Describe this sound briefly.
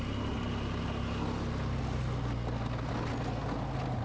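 1997 Polaris Sportsman 500 ATV's single-cylinder four-stroke engine running steadily as it pushes a snow plow along a driveway, with two short lulls where the higher part of the sound drops away.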